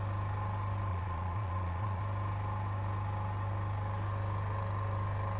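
Vacuum pump inside a Forward iOS screen laminating machine running with a steady low hum, drawing the laminating chamber down to vacuum.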